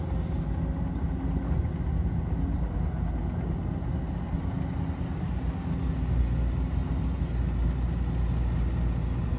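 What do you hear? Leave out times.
Diesel engine of a Komatsu PC200 hydraulic excavator running steadily as it digs and loads soil, swelling a little in level now and then.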